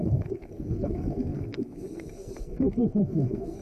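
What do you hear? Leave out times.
Scuba diver breathing through a regulator, heard underwater.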